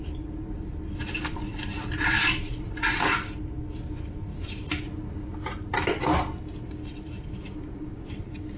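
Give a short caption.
Unboxing handling noises: a smartwatch, its charging cable and cardboard packaging picked up and set down on a wooden desk. Scattered clicks and taps, with three sharp knocks much louder than the rest and a few short rustles of card and paper, over a faint steady hum.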